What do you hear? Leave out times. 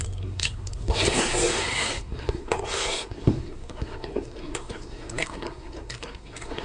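Close-miked chewing and mouth sounds of a man eating oily mutton curry and mutton trotters with rice: many small wet clicks and smacks.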